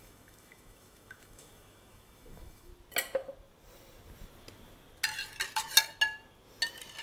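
Metal kitchen utensils knocking and clinking against pans: a couple of knocks about halfway through, then a quick run of sharp clinks that ring briefly, and a few more near the end.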